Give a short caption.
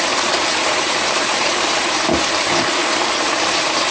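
Cabbage, peas and tomato sizzling in a hot pan with a steady hiss.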